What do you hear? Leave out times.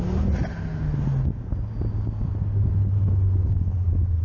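A car's engine, heard from a camera mounted outside on its bodywork, with road and wind noise.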